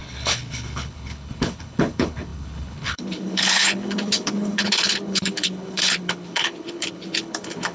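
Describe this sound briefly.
Clicks and knocks of a wooden bowl being fitted against a lathe's chuck and tailstock centre.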